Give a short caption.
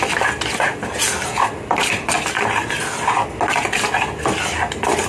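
Metal spoon stirring thick flour batter in a stainless steel bowl, clinking and scraping against the bowl in quick, irregular strokes.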